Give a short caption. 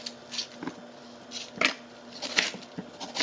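Kitchen prep clatter: a long run of short knocks and clinks from utensils, cutting board and pans.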